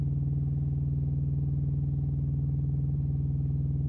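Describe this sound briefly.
A steady low hum made of several even tones, holding the same pitch and level throughout.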